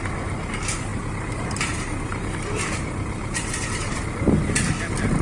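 Cantrang fishing boat's diesel engine running steadily at low speed while the boat comes alongside to moor. Sharp clicks recur about once a second, and the engine noise swells louder about four and a half seconds in.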